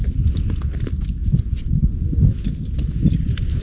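Wind buffeting the microphone as an uneven low rumble, with scattered light clicks and knocks throughout.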